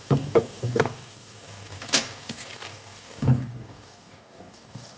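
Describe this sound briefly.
Cut potato wedges being washed and drained at a kitchen sink.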